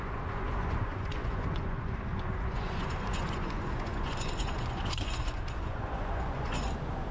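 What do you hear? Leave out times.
City street traffic heard from a moving bicycle.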